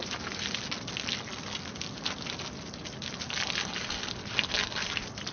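Water from a garden hose lying on concrete spraying and splashing against a dog's legs and paws, an uneven spattering.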